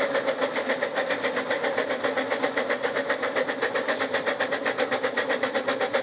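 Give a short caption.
Ffestiniog Railway Double Fairlie 0-4-4-0T steam tank locomotive working a passenger train, its exhaust beating in a fast, even rhythm.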